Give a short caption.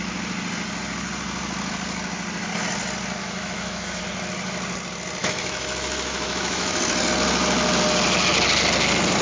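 CRRC CDD5 diesel-electric locomotive hauling a loaded coal train.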